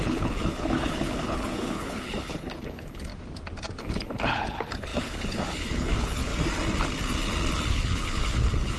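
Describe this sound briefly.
Mountain bike riding down a trail: a steady rush of tyre and air noise, broken by frequent knocks and rattles as the bike hits bumps.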